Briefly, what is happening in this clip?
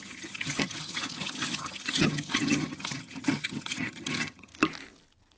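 Knife and fork cutting through a roasted German pork hock whose skin was roasted hard and crispy.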